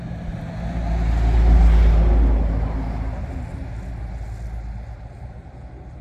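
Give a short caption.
A car passing close by.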